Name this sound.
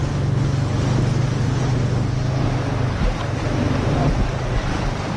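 ATV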